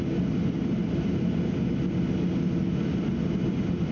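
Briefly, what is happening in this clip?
Boeing 737-800 airliner taxiing, heard from inside the passenger cabin: its CFM56-7B jet engines and cabin air make a steady, even drone with a low hum and a few held tones.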